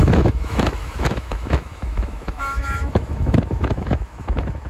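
Wind buffeting the microphone over steady highway road rumble, with irregular gusty thumps, and a brief high pitched tone about two and a half seconds in.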